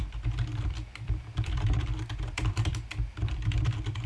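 Typing on a computer keyboard: a quick, uneven run of keystrokes, with a low rumble under the clicks.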